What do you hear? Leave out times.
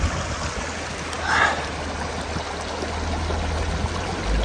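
A torrential mountain stream rushing steadily.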